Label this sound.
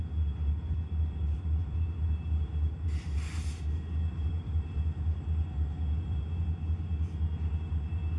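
diesel locomotive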